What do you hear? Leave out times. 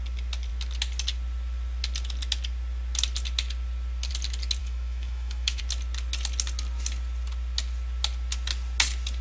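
Typing on a computer keyboard.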